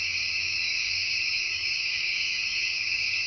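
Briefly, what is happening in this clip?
Steady chorus of crickets and other insects trilling continuously in several overlapping high-pitched layers.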